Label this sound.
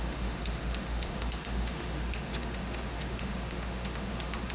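hand tools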